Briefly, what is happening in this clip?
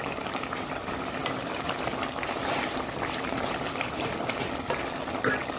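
Tomato fish curry bubbling steadily at a boil in an open aluminium pot. A couple of metal clinks follow.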